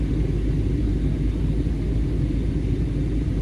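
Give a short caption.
Passenger aircraft cabin in flight: a loud, steady, deep drone of engines and rushing air.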